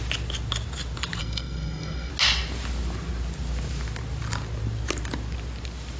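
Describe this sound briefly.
Small plastic clicks from a squeeze tube of gel being opened and handled.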